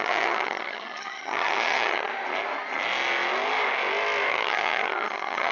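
Monster truck engine revving, its pitch rising and falling several times as the truck drives the dirt track.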